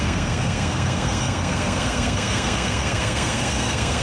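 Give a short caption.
Jet engines of a TAP Airbus A321 at takeoff thrust, a steady loud rush as the airliner rolls down the runway and lifts off.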